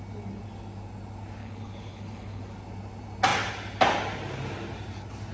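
Steady low hum of commercial kitchen equipment, broken by two sudden clattering sounds about half a second apart past the middle; the second is a sharp knock that dies away over about a second.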